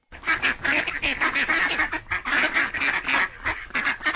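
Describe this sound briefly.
A large flock of domestic ducks quacking.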